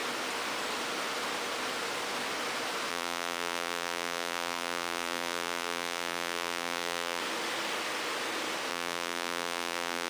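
Steady, even hiss of background noise; no separate lapping or chewing sounds stand out above it.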